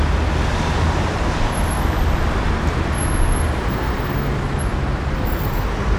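Steady low rumble of road and engine noise from a car driving slowly, heard from inside the car.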